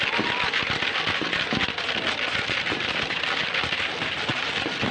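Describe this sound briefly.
Many fireworks and firecrackers going off at once: a dense, continuous crackle of overlapping pops and bangs.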